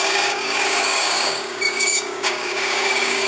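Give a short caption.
Wood lathe with a Vega duplicator cutting a thin walnut spindle: the lathe's steady hum under the rasping hiss of the cutter taking slow, light cuts, the cutting noise easing off briefly several times as the cutter is fed along the part.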